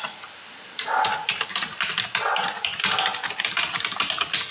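Typing on a computer keyboard: after a brief pause, a quick, irregular run of key clicks begins about a second in, as a line of text is typed.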